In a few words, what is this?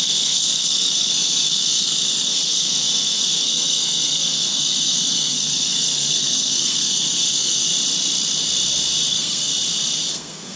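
insects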